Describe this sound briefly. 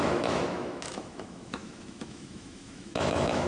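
Blackboxx Cascade low-noise 40-shot firework battery firing its comets in volleys.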